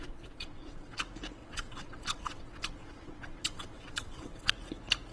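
Close-miked chewing of a mouthful of seafood stew and rice: a run of short, wet mouth clicks and smacks, about three a second, uneven.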